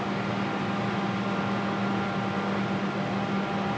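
A powered-up TRS-80 Model 16B computer running steadily: an even hum with a low tone under a hiss of fan noise.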